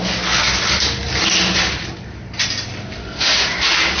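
Chrome and brass wall-mixer fittings being handled: a few short, irregular clinks and rustles.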